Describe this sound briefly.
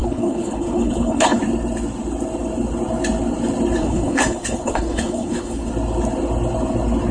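Steady hum of garage room tone with a few scattered light clicks and knocks as fishing rods and reels are handled.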